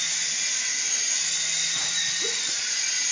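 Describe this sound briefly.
Small electric RC toy helicopter's motor and rotor whirring steadily in a high whine, its pitch wavering slightly as it is flown.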